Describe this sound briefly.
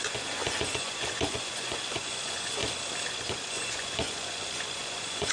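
Small precision screwdriver turning tiny screws into a scale model engine's thermostat housing: faint, irregular clicks and ticks as the blade catches and the screws turn, over a low steady hiss.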